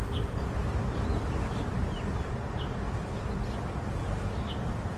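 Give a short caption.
Steady outdoor background rumble, mostly low in pitch.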